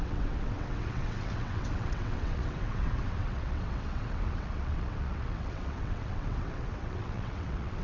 Cianjhen District, Kaohsiung - Afternoon
in the Small community park, Sony PCM D50
高雄市 (Kaohsiung City), 中華民國, 5 April 2012, 14:41